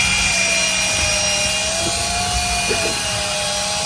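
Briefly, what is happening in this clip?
Electric fishing reel's motor winding in line.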